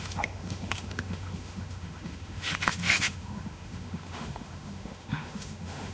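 Eight-week-old puppies mouthing and chewing on grass and each other: small gnawing clicks and rustling, with a louder short rustle about two and a half seconds in.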